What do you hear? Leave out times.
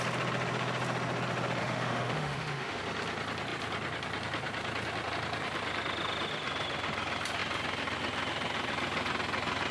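Farm tractor's diesel engine running steadily.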